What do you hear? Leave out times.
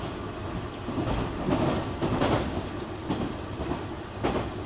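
JR Shikoku 1000 series diesel railcar on the move: a few clacks from the wheels over the rails.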